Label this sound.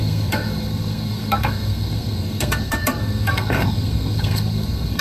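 brake shoes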